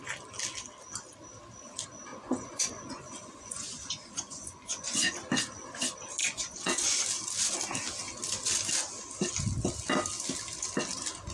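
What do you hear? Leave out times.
Metal spoon and fork clinking and scraping on a plate, with chewing and paper rustling, in scattered irregular clicks over a faint steady hum.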